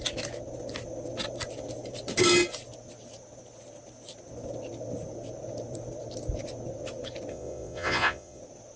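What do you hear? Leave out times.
Hands handling soft molded slime pieces and setting them onto white slime in glass trays.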